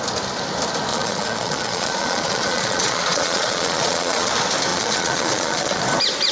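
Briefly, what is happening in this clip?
Gauge 1 model trains running on garden railway track, the wheels rolling on the rails.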